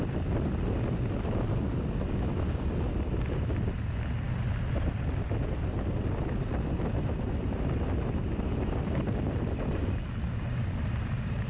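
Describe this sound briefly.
Steady, loud wind buffeting on the microphone of a camera carried along on a mountain bike during the ride.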